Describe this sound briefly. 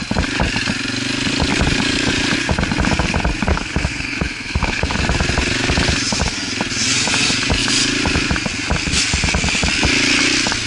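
Yamaha TT-R125 dirt bike's single-cylinder four-stroke engine running hard while ridden on a rough dirt trail, its pitch rising and falling over and over as the throttle opens and closes. Many sharp knocks and rattles from the bumpy trail run through it.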